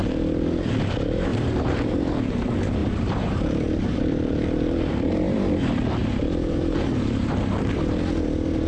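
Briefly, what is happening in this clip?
Kawasaki KX450 four-stroke single-cylinder dirt bike engine running as it is ridden along a dirt trail, its pitch rising and falling with the throttle.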